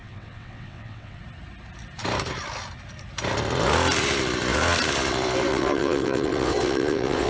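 25cc two-stroke string trimmer engine being pull-started: it fires briefly for about a second, then catches about a second later, revs up and runs steadily.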